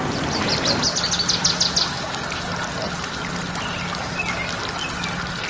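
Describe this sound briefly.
Steady running water with birds calling over it.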